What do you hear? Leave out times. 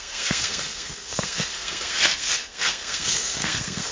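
Clear plastic sheeting of a shelter rustling and crinkling in irregular swishes as a person moves about inside it, with a few soft low knocks.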